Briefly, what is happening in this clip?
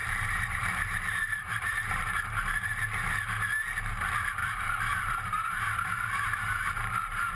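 Rally car engine running hard, heard from inside the stripped, caged cabin, its revs rising and falling continuously as it is driven along a dirt stage.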